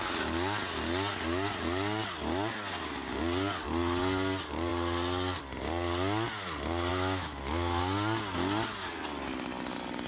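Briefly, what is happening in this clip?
Oshima 2P earth auger's 49.9 cc single-cylinder two-stroke engine boring holes in soil: it idles.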